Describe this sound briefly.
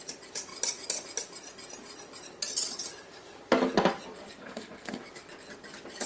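Wire whisk clicking and scraping in a quick, even rhythm against a stainless steel saucepan as pastry cream thickens.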